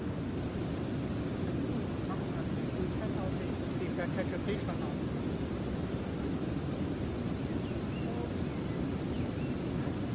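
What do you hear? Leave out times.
Steady, even rushing of river water flowing over a nearby waterfall.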